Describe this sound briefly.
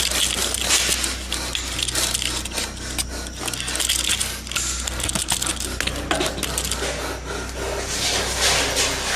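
Rustling, scraping and scattered clicks of a backpack and camera gear being handled.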